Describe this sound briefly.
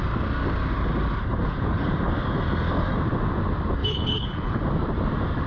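Motorcycle riding through town traffic: steady engine and road noise with wind on the microphone.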